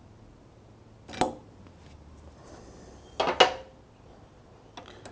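Circlip pliers clinking against a Brembo four-piston brake caliper and its pads while levering the pistons back into the caliper. A short metallic clatter comes about one and a half seconds in, a louder one around three and a half seconds, then a few light clicks near the end.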